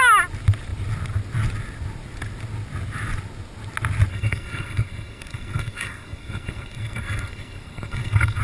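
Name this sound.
skier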